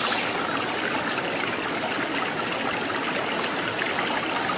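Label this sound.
stream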